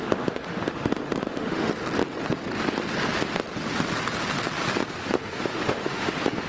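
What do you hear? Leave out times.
Many fireworks and firecrackers going off at once across a city: a dense, unbroken barrage of overlapping bangs and crackling with no pause.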